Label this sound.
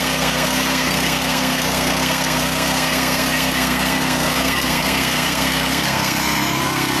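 power tiller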